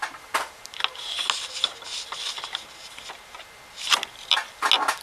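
Irregular light clicks and taps of small plastic parts being handled on a workbench, with a few sharper ticks about four to five seconds in.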